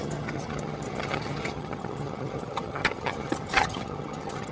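Inside a slowly moving car: the engine and road make a steady low hum, and a few short light clicks and rattles come from inside the cabin, the sharpest about three seconds in and again shortly after.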